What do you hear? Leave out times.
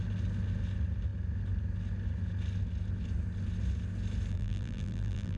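BMW R 1200 GS boxer-twin engine running steadily as the motorcycle is ridden, heard up close from a camera mounted on the bike. The engine note shifts pitch a few times as the speed changes.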